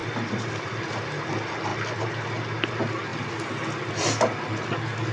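Wooden spatula stirring a thick onion-cashew paste simmering in a kadhai, with light scraping and bubbling over a steady low hum; a louder scrape comes about four seconds in.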